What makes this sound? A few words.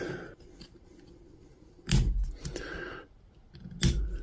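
impact driver chuck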